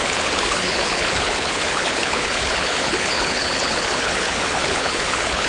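Shallow river water running steadily over rounded stones.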